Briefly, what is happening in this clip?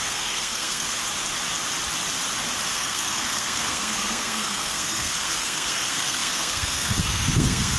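Heavy rain pouring down steadily, an even hiss.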